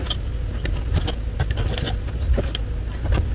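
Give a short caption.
Irregular light clicks and taps of cardboard pieces being handled and worked by hand.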